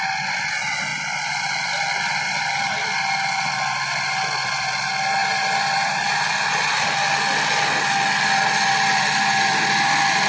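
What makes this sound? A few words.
tractor engine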